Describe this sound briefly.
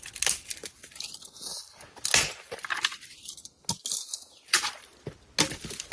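Dry sticks and twigs cracking and clattering as they are handled and snapped, with dry leaf litter crunching and rustling between them.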